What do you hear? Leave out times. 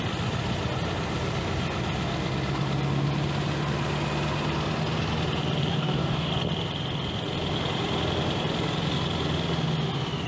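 2003 Ford F350's 7.3L turbo diesel V8 idling steadily.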